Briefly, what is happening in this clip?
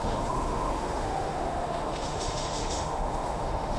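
Outdoor park ambience.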